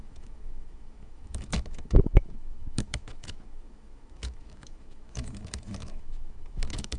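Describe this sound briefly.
Two kittens scrabbling and wrestling inside a woven seagrass cat house.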